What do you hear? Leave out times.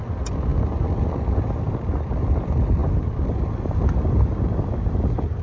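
Wind buffeting the microphone in a dense, fluttering low rumble.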